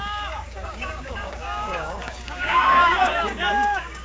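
Players' voices shouting and calling out on the pitch in celebration of a goal, heard faintly at a distance, with several voices together about three seconds in. A steady low hum runs underneath.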